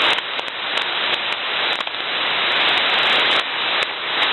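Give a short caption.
Shortwave receiver audio: steady hiss of HF band noise, broken by frequent crackles and clicks of static, as the Winradio Excalibur Pro SDR is tuned across frequencies with no signal on them. The hiss is cut off sharply above the receiver's audio filter.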